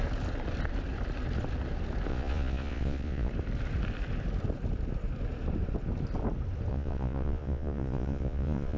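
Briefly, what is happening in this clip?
Wind buffeting the microphone over the rumble of mountain-bike tyres on a gravel dirt road, with many small knocks and rattles as the bike rides over bumps.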